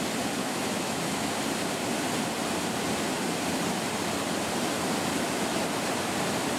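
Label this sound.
river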